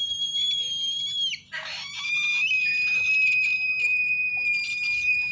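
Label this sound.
cockatoo chick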